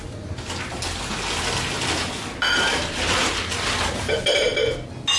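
Wrapping crinkling as glassware is unwrapped, then glass bowls clinking against each other, once about two and a half seconds in and twice near the end, each clink ringing briefly.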